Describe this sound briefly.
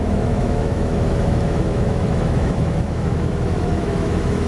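Light aircraft's piston engine and propeller running at high power, heard from inside the cockpit during the takeoff roll and climb-out.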